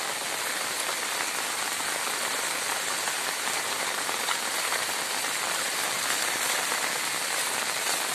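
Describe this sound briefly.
Heavy rain falling steadily onto a waterlogged street, a constant even hiss of rain hitting wet pavement and standing water.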